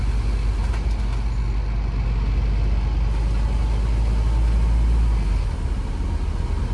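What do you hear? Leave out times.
Scania N230UB OmniCity bus's five-cylinder diesel engine running under load.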